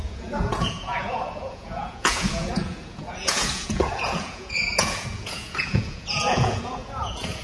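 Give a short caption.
Badminton rally: rackets striking a shuttlecock in sharp, irregularly spaced hits, with short squeaks of shoes on the court surface between them.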